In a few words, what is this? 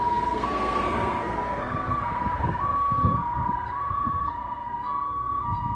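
fire engine siren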